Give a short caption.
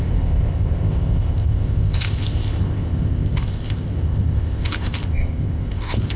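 Hoe chopping and scraping through loose garden soil.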